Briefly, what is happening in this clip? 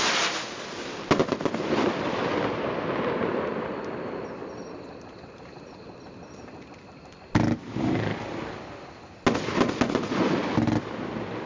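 XP4455 'Unplugged' firework going off.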